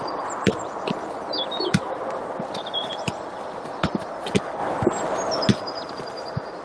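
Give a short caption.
A football being kicked back and forth in a passing drill: about seven sharp thuds at uneven intervals.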